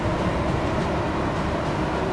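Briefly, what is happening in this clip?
CLAAS Lexion 440 combine harvester running at work while cutting barley: a steady, loud mechanical drone of engine and threshing machinery.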